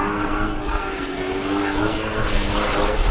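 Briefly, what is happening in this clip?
Large-scale RC aerobatic model airplane's engine and propeller droning in flight, holding a fairly steady pitch that wavers slightly.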